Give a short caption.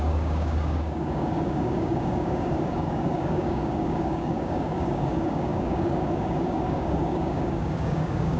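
Steady cabin noise inside a Boeing 737-800 airliner.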